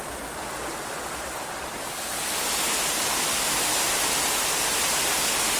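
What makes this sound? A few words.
stream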